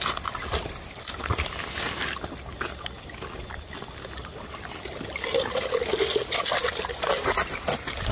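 Water trickling and dripping on wet rocks and gravel, with scattered small wet clicks and crackles as a landed stingray lies on the stones. There is a dull bump right at the start and another near the end.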